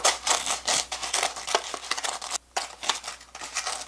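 A fried twisted doughnut is turned and rolled in granulated sugar with tongs inside a plastic tub. It makes a dense, gritty scraping and rattling of sugar grains and tongs against the plastic, with a short break a little past halfway.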